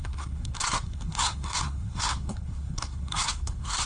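ShengShou Wind 5x5x5 speed cube's plastic layers being turned by hand: a run of short, crunchy turning strokes, about two a second.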